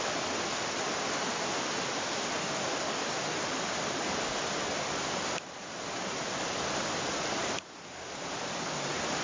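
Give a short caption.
Fast-flowing mountain river rushing over stones: a loud, steady rush of water.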